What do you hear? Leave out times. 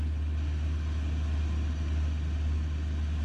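Single-engine light aircraft's piston engine and propeller droning steadily, heard inside the cabin.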